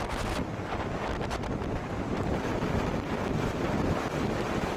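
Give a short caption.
Steady wind rushing over the microphone of a rider on a moving motorcycle, a constant rumbling noise that drowns out the engine.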